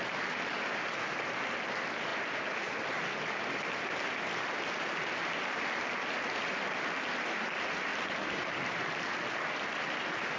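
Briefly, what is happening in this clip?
Audience in a concert hall applauding, steady sustained clapping.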